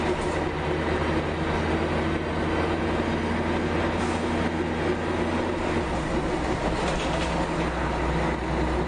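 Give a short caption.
Rear-mounted Scania DSC1171 11-litre six-cylinder turbo diesel engine running under way, heard from inside the bus cabin as a steady, loud drone.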